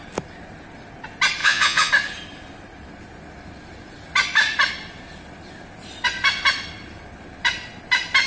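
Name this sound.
hornbill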